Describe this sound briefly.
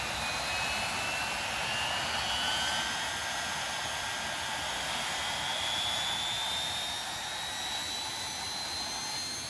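Blackburn Buccaneer's Rolls-Royce Spey turbofan jet engines running at high power on a ground engine run.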